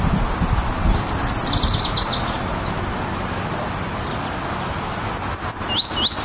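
Male indigo bunting singing two songs, each a quick run of high, sweet notes. The first is short, about a second in; the second, longer one starts about four and a half seconds in.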